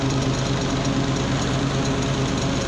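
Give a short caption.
30-inch walk-behind lawn mower running steadily while mowing.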